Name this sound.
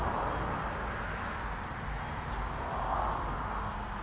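ambient noise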